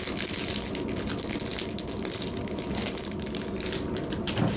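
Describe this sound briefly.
Clear plastic bag of dry cat food crinkling in irregular bursts as it is handled and tipped over a cat's bowl, over a steady low hum.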